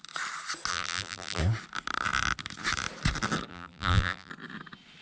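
Soil being scraped and dug away to uncover a small wild ginseng root, an irregular run of scratching and scraping, with one sharp knock about four seconds in.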